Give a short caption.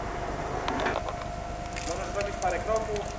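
A steady, high-pitched machine whine over a low rumble.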